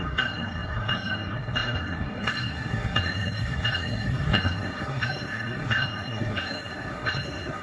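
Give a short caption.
NJ Transit electric locomotive hauling multilevel coaches, rolling slowly through the station with a steady low rumble.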